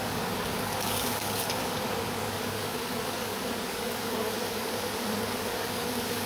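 Honey bees buzzing in a steady hum at an opened hive, with a few faint clicks about a second in.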